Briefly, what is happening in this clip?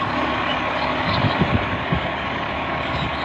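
Side-loader garbage truck running at the kerb with a steady whine as its automated arm lifts a wheelie bin and tips it over the hopper.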